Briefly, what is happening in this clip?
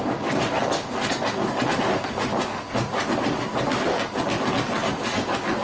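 Freshly bathed Yorkshire terrier rolling and rubbing itself on a cloth sofa cover: a quick, irregular run of rustling and scratching from the fabric.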